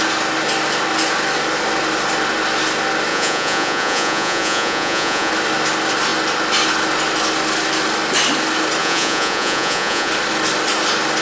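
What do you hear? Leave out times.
Home-movie film projector running: a steady mechanical whir with a fine, rapid clatter of the film advancing, unbroken and even in level.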